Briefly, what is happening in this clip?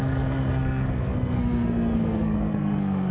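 Yamaha MT motorcycle engine and exhaust running on the move.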